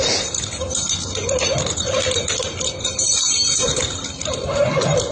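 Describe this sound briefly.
Nunchaku being swung and spun by hand, their chain and sticks clicking and rattling in quick irregular taps.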